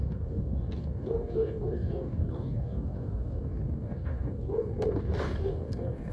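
Low hooting bird calls, two short series a few seconds apart, with a few higher chirps in between, over a steady low rumble.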